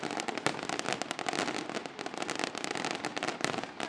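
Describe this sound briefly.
Aerial fireworks shells bursting in a dense, continuous barrage of bangs and crackles.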